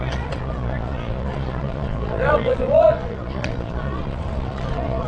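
Distant voices of baseball players and spectators calling out, with one loud, pitched shout about two seconds in, over a steady low rumble. A few short, sharp knocks come and go.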